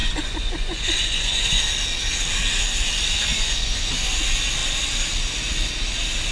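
Zipline trolley pulleys running along the steel cable, a steady hissing whir that starts about a second in.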